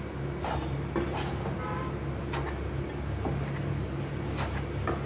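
Spatula stirring a dry milk powder and powdered sugar mixture in a metal pan, with scattered clinks and knocks against the pan over a steady low hum.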